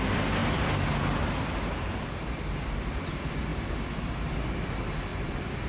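Road traffic: a vehicle passes close by, rising to its loudest about half a second in, then fading into a steady low rumble of traffic.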